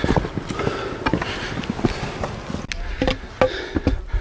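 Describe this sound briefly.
Hikers climbing stone steps: scattered sharp clicks of trekking-pole tips striking stone over footsteps and scuffing.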